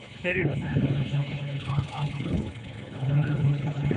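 People's voices over a steady low hum like an idling engine, which drops out for moments and returns. A short, high, pitched call sounds about half a second in.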